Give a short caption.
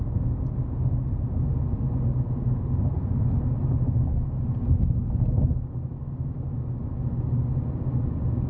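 Steady road and engine rumble heard from inside a moving car's cabin.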